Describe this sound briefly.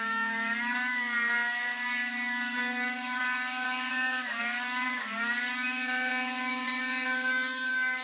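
Small petrol engine of a garden power tool running at high, steady revs.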